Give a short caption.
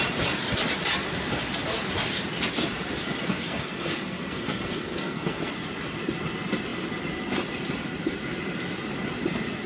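VSM heritage steam train passing over a level crossing: wheels clacking in a steady series over the rail joints.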